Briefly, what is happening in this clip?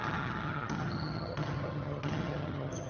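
A basketball bouncing repeatedly on a hardwood court, echoing in a large sports hall, with voices calling out over it.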